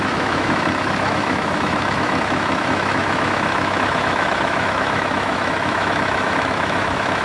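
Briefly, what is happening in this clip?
Off-road 4x4's engine running steadily.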